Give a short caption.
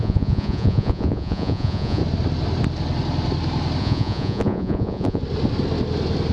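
Off-road 4x4 driving over a rough, rocky dirt track: the engine runs steadily under load, the body gives frequent sharp knocks and rattles over the bumps, and wind buffets the microphone.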